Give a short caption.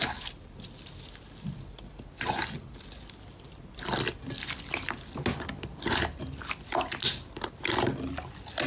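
Clear purple slime packed with small clear beads being squeezed and kneaded by hand.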